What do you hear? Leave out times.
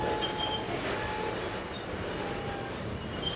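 Freight train of covered hopper cars rolling past close by: a steady rumble of wheels and trucks on the rails, with brief high-pitched wheel squeals cutting in several times.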